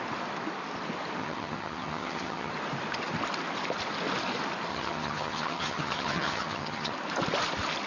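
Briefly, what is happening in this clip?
Fast river current rushing over a rocky bed: a steady wash of water noise.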